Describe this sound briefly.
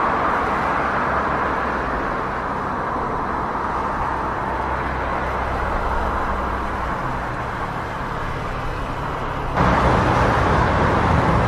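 Steady outdoor road-traffic noise: a continuous rushing hum of passing vehicles, with a low rumble underneath.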